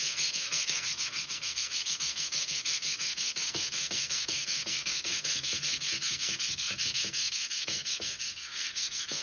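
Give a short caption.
Hand sanding a round wooden board with sandpaper: rapid, even back-and-forth rubbing strokes.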